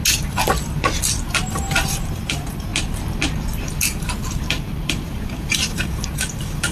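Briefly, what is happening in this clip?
A person chewing and biting food close to the microphone: frequent irregular sharp clicks and wet mouth smacks, over a low steady hum.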